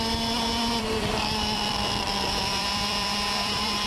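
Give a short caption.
Two-stroke Parilla kart engine heard from the kart itself, running near full revs.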